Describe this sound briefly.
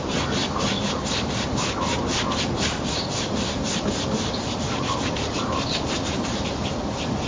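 Wide bristle paintbrush scrubbing blue paint onto a canvas wet with liquid white.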